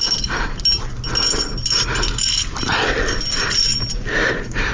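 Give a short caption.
A rock climber breathing hard from exertion on a finger crack, with short, sharp exhales again and again close to the microphone.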